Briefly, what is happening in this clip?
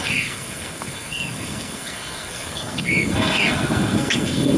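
Birds chirping.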